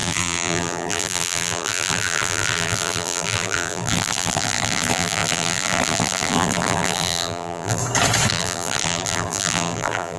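Plastic bag of shredded mozzarella crinkling and rustling in irregular bursts as cheese is pulled out by hand, with light clicks and taps; the loudest stretch is around four to six seconds in. A faint steady hum runs underneath.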